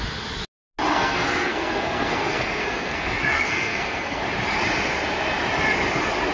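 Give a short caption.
ED4M electric multiple unit passing close by at a level crossing: a steady loud rumble of the running train with repeated clicks from the wheels over the track.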